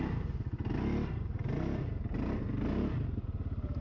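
Four-wheeler ATV engine running at low speed, a steady fast putter with small rises and falls in throttle. A single sharp click near the end.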